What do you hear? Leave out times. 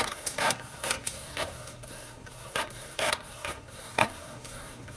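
Canon inkjet printer printing a sheet of labels.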